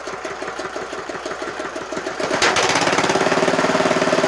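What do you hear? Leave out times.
Honda GX160 single-cylinder petrol engine being spun over by its own DC dynamo, a Flymo mower motor running as a starter off a 12 V battery.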